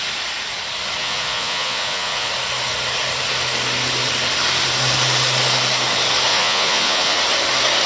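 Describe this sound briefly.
HO scale model passenger train running along its track: a steady hiss with a low motor hum that comes and goes.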